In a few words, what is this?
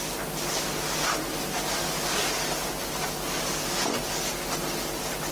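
fabric rustling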